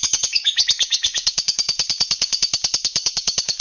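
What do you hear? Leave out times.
Lovebird singing a long, fast run of evenly repeated high chattering notes, the long 'ngekek' chatter prized in fighter lovebirds.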